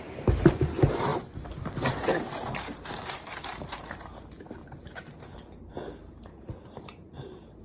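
Cardboard pizza box knocking against the table a few times about half a second in as it is closed and stood up, followed by soft rustling and small clicks of food and containers being handled.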